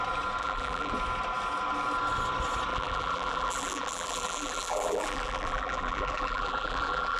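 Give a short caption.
Heavy-duty electric pressure washer, an electric motor driving its pump, running with a steady mechanical hum and whine. The machine had been stuck and is now running again.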